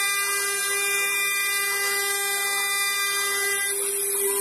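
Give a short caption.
Cast-iron CNC-4040 milling machine cutting aluminium with an end mill along a spiral path. The spindle gives a loud, steady whine with several overtones, and a fainter tone sweeps up and down over and over beneath it.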